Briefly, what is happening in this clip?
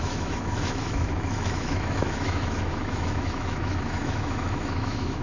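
Tractor diesel engine running steadily at idle, with rustling and crunching close by.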